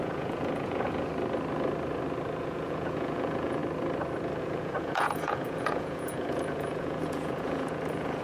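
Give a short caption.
Steady low hum of a car driving slowly, heard from inside the cabin.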